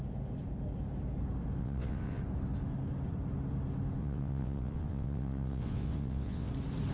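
Isuzu Erga city bus's diesel engine idling steadily with the bus at a standstill, heard from inside the cabin. A loud hiss of compressed air comes about five and a half seconds in and lasts some two seconds.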